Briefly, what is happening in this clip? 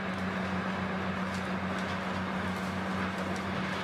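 Heavy forestry machinery running: a large tracked tree harvester's engine and cutting gear run with a strong steady hum and a fast rhythmic beat.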